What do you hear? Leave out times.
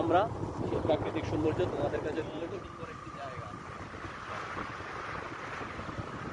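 Motorbike riding along a road.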